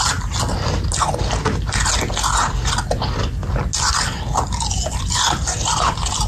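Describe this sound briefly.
A person chewing a mouthful of soft, powdery ice: a steady run of small, irregular crunches.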